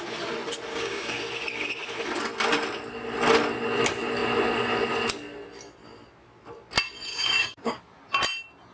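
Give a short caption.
Drill press with a hole saw cutting into a steel plate.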